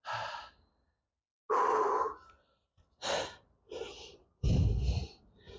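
A man breathing hard after a set of twenty push-ups: about six heavy, noisy out-breaths and sighs roughly a second apart, the loudest near the end with a deep rumble.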